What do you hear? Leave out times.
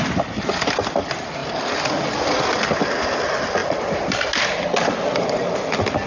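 Skateboard wheels rolling on concrete, broken by repeated sharp pops and clacks of the board's tail and deck striking the ground during flatground tricks.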